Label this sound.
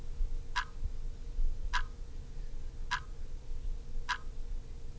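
clock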